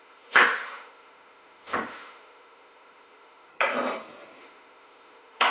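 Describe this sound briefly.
Kitchen knife cutting through an aubergine and striking a wooden cutting board.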